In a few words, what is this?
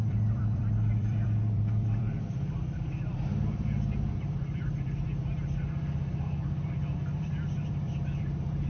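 car engine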